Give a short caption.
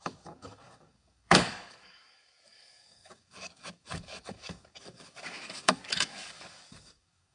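Plastic rear pillar trim panel of a BMW E39 being pulled off by hand.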